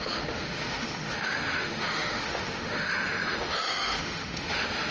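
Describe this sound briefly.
A person walking down a carpeted corridor while holding a phone: soft, irregular scuffing and rustling of steps and clothing.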